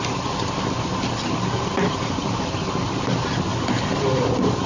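Steel spatula knocking and scraping lightly against a steel pot a few times while rice vermicelli is stirred in boiling water, over a faint steady hiss.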